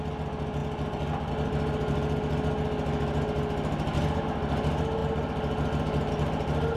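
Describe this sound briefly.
Small gasoline engine of a Norwood portable band sawmill running steadily.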